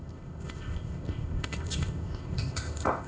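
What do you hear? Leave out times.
A spoon and chopsticks scraping and clicking against a frying pan and a small bowl as fried rice is served.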